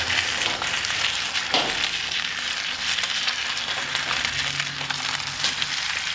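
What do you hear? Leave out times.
Two dry-brined New York strip steaks sizzling steadily as they sear in avocado oil in a very hot cast iron pan.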